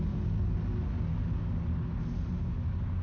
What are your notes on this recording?
In this audio you will hear many sounds such as the sounds of birds, passing trucks, passing cars, motorcycles and wind.